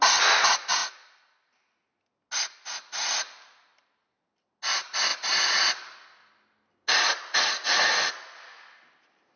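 Four groups of short hissing spray blasts, each group made of two to four quick bursts, about every two and a half seconds.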